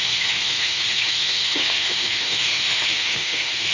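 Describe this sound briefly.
Fish steaks shallow-frying in hot oil in a nonstick pan.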